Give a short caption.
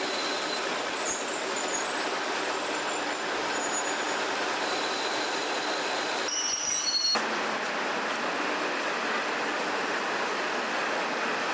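Diesel express train pulling into a station and standing at the platform, its running noise steady throughout.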